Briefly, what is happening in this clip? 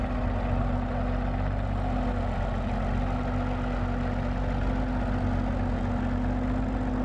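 Vintage tractor engine running steadily under load as it pulls a plough through stubble.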